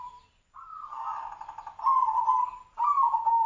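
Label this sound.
dove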